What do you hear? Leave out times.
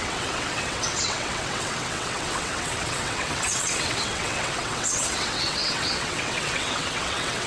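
Forest ambience.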